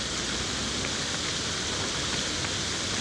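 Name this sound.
ambience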